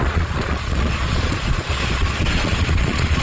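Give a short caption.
Wind buffeting the microphone.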